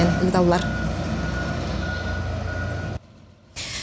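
Steady engine and road noise from a wheel loader driving along a dirt road with a truck behind it, cutting off abruptly about three seconds in.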